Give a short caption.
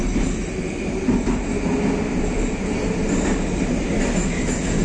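Moscow Metro 81-760 subway car accelerating.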